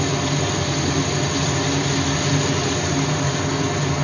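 Kitchen fan running with a steady whir and low hum.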